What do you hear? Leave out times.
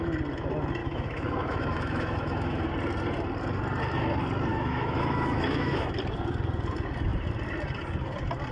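Honda motorcycle engine running steadily while the bike is ridden.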